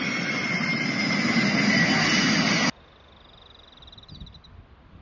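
Jet aircraft engines heard across an airfield: a steady rushing noise with a thin, high, steady whine. It cuts off abruptly a little under three seconds in, leaving only a faint low swish.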